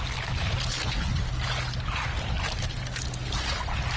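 Water lapping and knocking against the hull of a small wooden outrigger boat, with irregular short slaps over a steady low hum.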